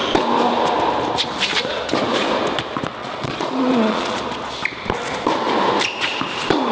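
Tennis rally: balls struck by rackets and bouncing on the court, heard as sharp, irregularly spaced pops.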